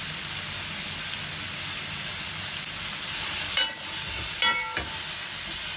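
Rabbit pieces and cherry tomatoes sizzling steadily in oil in a large nonstick pan. About three and a half seconds in, a wooden spatula stirs them, with a few sharp knocks and scrapes against the pan that ring briefly.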